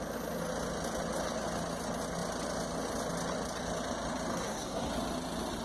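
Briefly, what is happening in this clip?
Ford Golden Jubilee tractor's four-cylinder gasoline engine running steadily, heard from the driver's seat.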